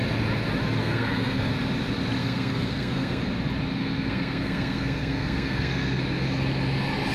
坂里國民小學, Beigan Township - In the next school
In the next school, Traffic Sound, Small village